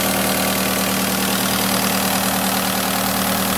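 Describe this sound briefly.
Kubota diesel engine of a Rotair D185 T4i towable air compressor running steadily at idle.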